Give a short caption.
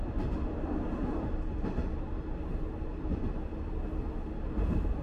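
Sanriku Railway diesel railcar running along the line, heard from inside the cabin: a steady low rumble and hum from the engine and wheels on the rails, with faint occasional clicks of the wheels over rail joints.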